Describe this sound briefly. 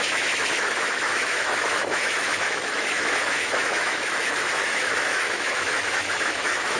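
Steady road and wind noise from a vehicle driving across a bridge.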